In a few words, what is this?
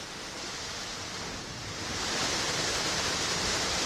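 ocean surf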